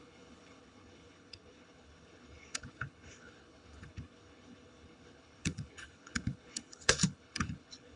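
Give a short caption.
Laptop keyboard keys clicking as someone types slowly, in short uneven bursts with pauses between them.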